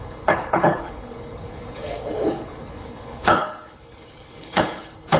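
Clunks and knocks of a ceramic slow-cooker insert being handled with oven mitts and tipped so a whole cooked butternut squash slides out into a ceramic baking dish. There are a handful of separate knocks, the sharpest about three seconds in.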